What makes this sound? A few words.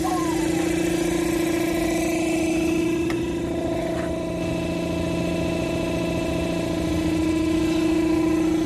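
air pump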